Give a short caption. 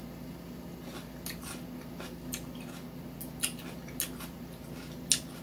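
A person eating.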